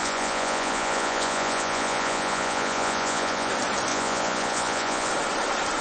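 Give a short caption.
Rain falling fast onto wet pavement: a steady splashing hiss with the fine patter of individual drops.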